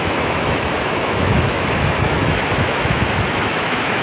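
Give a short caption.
Steady rushing of a waterfall and river cascade, an even water noise throughout.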